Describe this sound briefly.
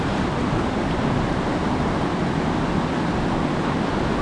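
Steady rush of whitewater on the Youghiogheny River, an even wash of noise with no break.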